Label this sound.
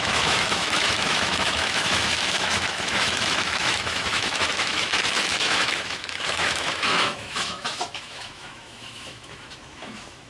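plastic bag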